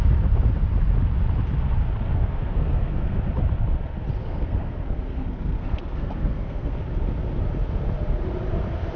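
Wind buffeting a head-mounted camera microphone during a fast electric-bike ride: a steady deep rumble of rushing air that eases a little about halfway through.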